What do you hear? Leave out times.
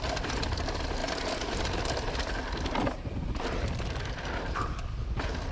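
Electric mountain bike descending a rough dirt trail at speed: a constant wind rumble on the microphone over the crunch of tyres on loose dirt and rock, with the bike rattling and knocking over bumps.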